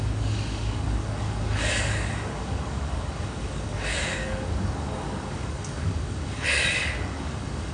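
A woman breathing hard during a set of leg curls, with about four short, audible breaths spaced roughly two seconds apart, in time with the reps.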